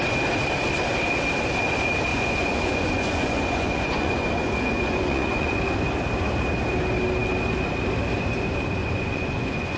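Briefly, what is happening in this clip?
BR Class 20 English Electric diesel locomotive running past with its train of coaches. A steady high-pitched whistle sits over a continuous rumble of engine and wheels.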